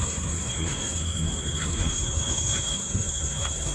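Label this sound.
footsteps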